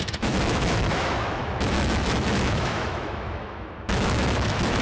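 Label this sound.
fireworks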